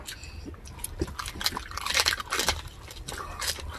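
Close-miked eating of crispy fried pork: crackling crunches of the crisp skin and wet chewing, with a dense run of crackles about two seconds in.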